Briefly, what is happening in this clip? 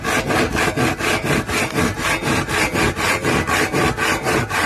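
Handsaw cutting across a wooden plank.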